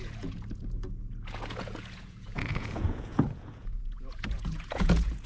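A hooked bass splashing and thrashing at the water's surface beside a fishing kayak as it is reeled in, with rustling and knocks from the angler and gear on the kayak: a sharp knock about halfway through and a heavy low thump near the end.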